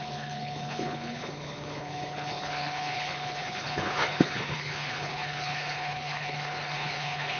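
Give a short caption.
Small electric transfer pump switched on and running steadily with a low hum, moving mead from the large tank through a filter and up a tube into a raised bucket.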